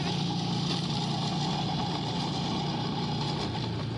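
Steady low drone of a vehicle's engine and running noise heard from inside the cabin while it moves.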